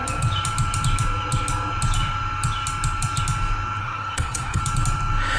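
Irregular, rapid clicking of a computer mouse, several clicks a second, over a faint steady high-pitched whine.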